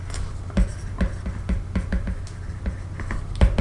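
Stylus tapping and sliding on a tablet's glass screen while handwriting words: a run of quick, light taps, several a second.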